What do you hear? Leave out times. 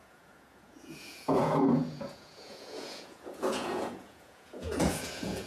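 Irregular knocks, clunks and scraping handling noise as the GT40 spider body section is lifted off the chassis by one person, with a couple of short pauses.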